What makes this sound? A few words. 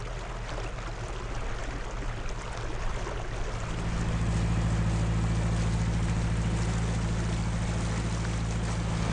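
boat engine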